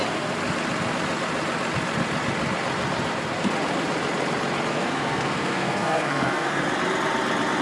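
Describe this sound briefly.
Tow truck engine running steadily while its winch hauls an overturned car upright by a cable.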